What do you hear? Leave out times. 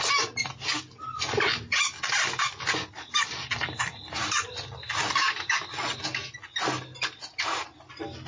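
Bamboo rat chewing a live-caught mouse, its incisors crunching through the bones in fast, irregular cracking bites.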